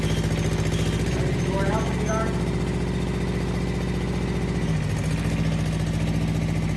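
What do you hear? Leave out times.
SPT299 spider crane's engine running steadily while lifting a glass panel on its vacuum lifter.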